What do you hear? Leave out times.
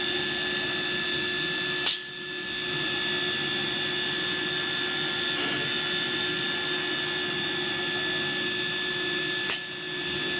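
CNC nesting router's gang-drilling head boring holes in a particleboard panel: a steady high-pitched whine from the spindle and drill motors.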